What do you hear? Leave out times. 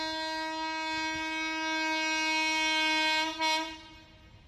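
WAG-9HC electric locomotive's air horn on an approaching freight train: a short blast that steps up to a higher, fainter note.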